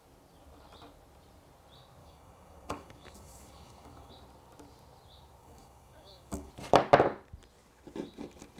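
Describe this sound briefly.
Small clicks and rubbing of hands and pliers working metal rail joiners onto the ends of model railway track.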